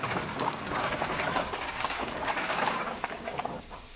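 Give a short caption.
Wooden farm wagon rolling and rattling.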